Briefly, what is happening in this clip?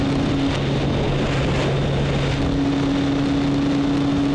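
Kawasaki Ninja 1000 inline-four motorcycle engine running at cruising speed under loud wind rush on the microphone.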